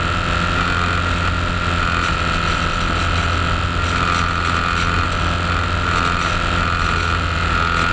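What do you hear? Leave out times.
HobbyZone Champ micro RC plane's electric motor and propeller running steadily in flight, heard close up from a camera mounted on the plane: a loud, high whine that wavers slightly, over a low drone.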